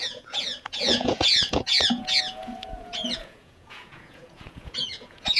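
Ringneck parrots calling: a quick run of short, harsh, downward-sliding screeches, about three a second, that die away about halfway through and return briefly near the end. A few light knocks come from the clay nest pot being handled.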